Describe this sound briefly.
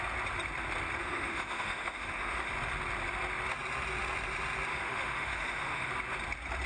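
Off-road race truck's engine running hard at speed, its pitch wavering, buried in steady heavy wind and road noise as heard from an onboard camera.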